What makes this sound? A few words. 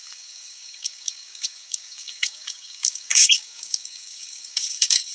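drinking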